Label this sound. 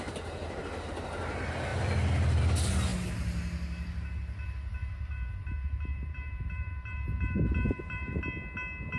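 passenger train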